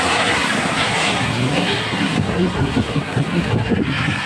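Fairground Ferris wheel in motion: a steady engine drone, with the metal gondolas and steel frame rattling and clanking rapidly from about two seconds in.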